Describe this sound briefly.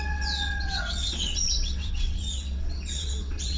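Canary nestlings' begging calls: many quick, high chirps while they are being hand-fed.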